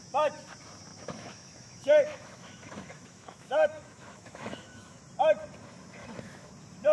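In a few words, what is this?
shouting voice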